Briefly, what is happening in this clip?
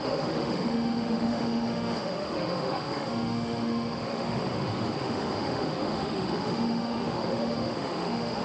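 Go-kart engines running as karts pull out and move around the track, with short pitched engine tones coming and going.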